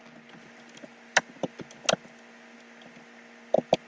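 Computer keyboard keystrokes: a few separate key presses around the middle, then a quick run of three near the end, as a short command is typed and entered. A faint steady hum lies underneath.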